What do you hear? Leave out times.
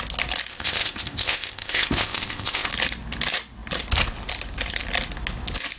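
Foil trading-card pack wrappers crinkling and rustling as they are handled and slit open with a knife: a dense, irregular run of crackles and tearing sounds.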